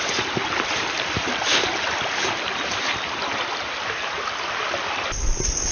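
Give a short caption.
Steady rush of a river with rustling and footsteps as someone walks through long grass on the bank.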